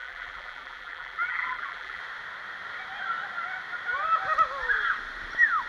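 Water rushing and sloshing under a raft sliding down an enclosed water-slide tube, with riders shrieking and laughing in high rising and falling cries that grow louder from about halfway through as the raft splashes out near the end.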